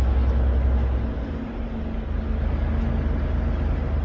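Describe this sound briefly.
Volvo FH truck's diesel engine droning inside the cab while driving, with road noise.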